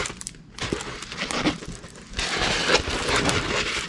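Clear plastic film on a diamond painting canvas crinkling in short on-and-off spells as hands handle and smooth the canvas flat.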